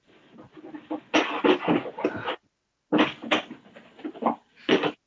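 A woman's voice vocalizing into a handheld microphone in three drawn-out bursts, the longest near the middle, with the sound cutting out almost completely between them.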